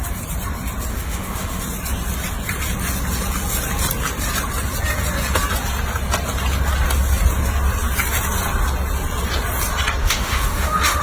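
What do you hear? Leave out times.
A steady low rumble, with faint splashing and rubbing of soapy bath water in a sink as a baby macaque is washed by hand, and a few soft clicks.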